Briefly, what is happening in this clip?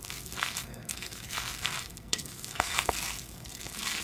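Close-up eating sounds of cold spicy noodles with aged kimchi: repeated slurps and chewing, with a few sharp clicks of wooden chopsticks against a glass bowl.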